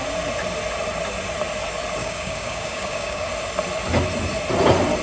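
RHDR 4-6-2 steam locomotive Northern Chief simmering on a turntable, steam hissing steadily. Two louder knocks come near the end.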